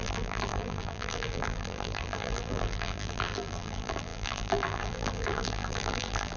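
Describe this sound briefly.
Puris for pani puri deep-frying in hot oil in a pan: a steady sizzle with frequent sharp crackling pops as the dough discs puff up into crisp balls.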